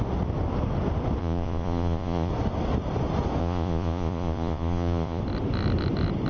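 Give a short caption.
Steady, loud wind rush buffeting the microphone of a SkyWalker FPV plane's onboard camera in flight.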